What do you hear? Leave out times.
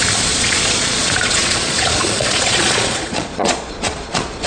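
Kitchen tap running into a stainless steel sink while hands rinse peppers under it, with scattered knocks.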